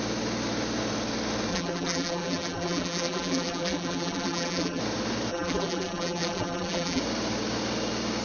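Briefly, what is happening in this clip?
EF210 electric freight locomotive hauling a container train, running with a steady whine over the noise of the train.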